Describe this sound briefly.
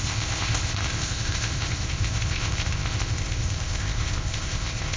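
Kale, cabbage and Brussels sprouts stir-frying in hot olive oil.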